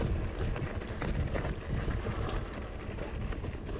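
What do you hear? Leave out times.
Wind rumbling on the microphone while a mountain bike rolls over a rough dirt singletrack, with frequent small clicks and rattles from the bike.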